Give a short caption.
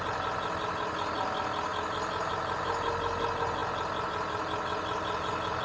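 Truck engine idling, a steady mechanical hum with several held tones, heard from inside the cab.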